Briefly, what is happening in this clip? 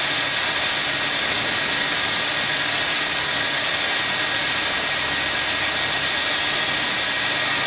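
Horizontal band saw running and cutting through a stack of metal sheets: a steady, loud hiss with a faint high whine, unchanging throughout.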